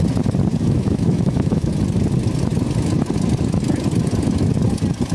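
Open-cockpit biplane's piston engine and propeller running steadily on the ground, heard from inside the open cockpit as a loud, even rumble.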